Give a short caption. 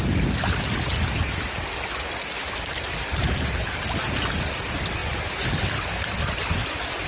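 Shallow stream running over stones, with gusts of wind buffeting the microphone in uneven low rumbles.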